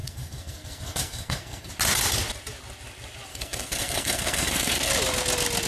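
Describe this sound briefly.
Vintage racing car engine passing.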